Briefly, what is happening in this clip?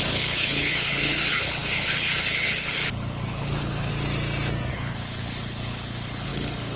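Angle grinder cutting steel square tubing, a loud harsh grinding over a petrol generator running steadily.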